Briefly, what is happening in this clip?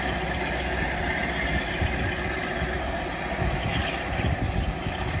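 Slow diesel-hauled train running away from the listener on a curve.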